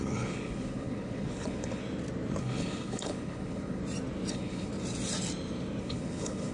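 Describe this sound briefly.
Handling noise from small plastic parts and the camera being moved: scattered light rubbing and small clicks over a low steady hum.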